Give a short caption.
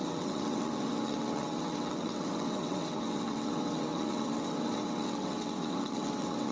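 Flux-cored arc welding on a steel T-joint: the arc crackles steadily.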